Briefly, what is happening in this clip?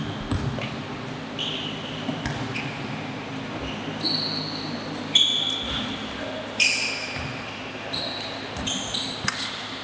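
Basketball game play: a basketball bouncing in sharp thuds at irregular intervals, with sneakers squeaking in short, high chirps on the court.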